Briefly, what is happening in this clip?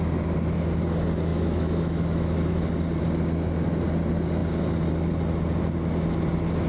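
Single-engine light airplane's engine and propeller droning steadily in flight, heard from inside the cockpit, with a constant low hum.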